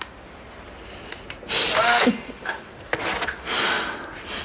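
Polaroid instant camera firing: a click, then several short motor whirrs as the print is driven out.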